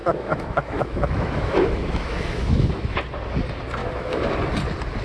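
Wind buffeting the microphone over the steady rush of sea water and a boat's running engine, with a few scattered light clicks.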